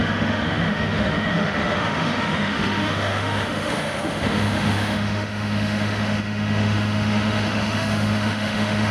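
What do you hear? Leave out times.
John Deere 544E wheel loader's diesel engine running loudly and steadily.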